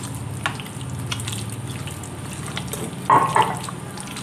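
Wet squelching of a hand kneading chicken pieces in thick egg-and-flour batter in an enamel pot, with two sharp wet slaps a little after three seconds in.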